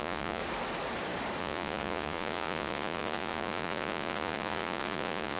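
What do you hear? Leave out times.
Whitewater river rapids rushing steadily, an even, unbroken wash of churning water over rocks.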